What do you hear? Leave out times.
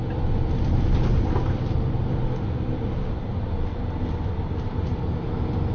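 MAN Lions City Euro 6 city bus's diesel engine heard from inside the passenger cabin.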